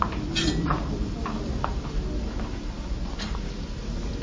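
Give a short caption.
Buffet dining-room clatter: scattered clinks of dishes, bowls and serving utensils over a steady low hum.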